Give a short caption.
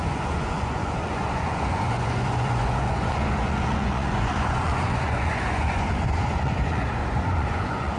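Steady freeway traffic noise mixed with the low, steady running of heavy rotator tow trucks' diesel engines.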